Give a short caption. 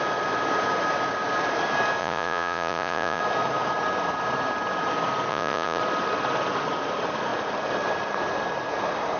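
Helicopter running steadily, heard from inside the cabin: a continuous rushing engine and rotor noise.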